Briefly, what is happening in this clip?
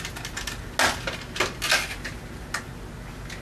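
Clicks and taps of a clear plastic CPU case being handled.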